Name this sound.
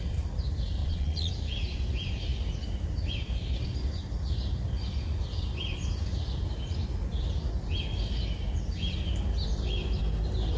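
bird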